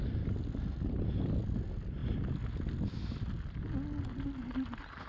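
Mountain bike rolling downhill over grass and loose gravel, with wind buffeting the microphone and the tyres and bike clattering on the stones. A short, wavering low hum sounds about three and a half seconds in.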